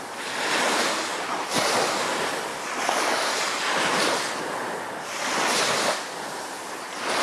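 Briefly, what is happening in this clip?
Small waves washing up onto a sandy beach.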